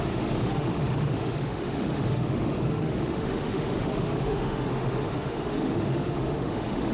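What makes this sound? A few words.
subway train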